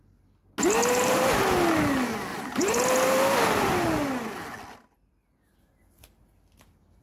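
Flymo electric hover mower's motor and fan switched on twice in quick succession, each time whining up to speed and then winding down in pitch as it is let go. The blade spins, driven by the newly fitted drive belt.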